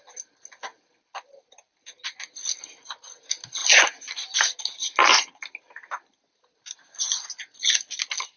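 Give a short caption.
Backing strip being peeled off adhesive tape on a black card and the card handled.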